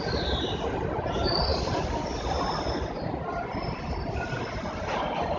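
New York City subway train running through the station on the far track: a steady rumble of steel wheels on the rails, with high thin wheel squeals over it, one gliding down in pitch about half a second in.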